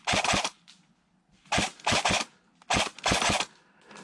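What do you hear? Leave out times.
Airsoft gunfire: about eighteen sharp cracks fired in quick, irregular clusters of two to six shots.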